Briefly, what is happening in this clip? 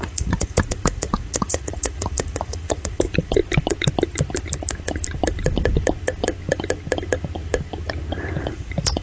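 Wet mouth sounds right up against a microphone: quick, irregular runs of soft clicks and smacks from the lips and tongue.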